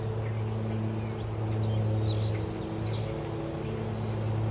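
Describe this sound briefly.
A steady low machine hum with a few evenly spaced overtones, with small birds chirping in short calls over it and light wind rumbling on the microphone.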